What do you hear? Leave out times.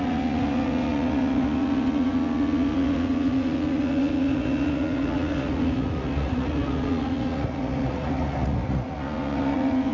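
Lola T292 sports racing car's engine heard from the open cockpit under hard driving, its note rising with speed and stepping down with gear changes.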